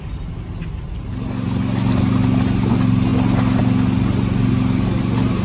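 Koi carp splashing and churning at the pond surface as they crowd together to feed, starting about one and a half seconds in, over a steady low hum.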